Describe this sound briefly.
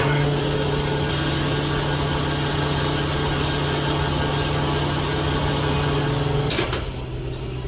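Small DC water-pump motor running with a steady hum, pumping fuel through a model petrol pump's hose.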